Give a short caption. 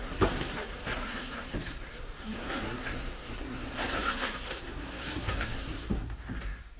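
Footsteps and scuffs on a debris-covered floor with rustling of clothing and a backpack, broken by irregular knocks and crunches.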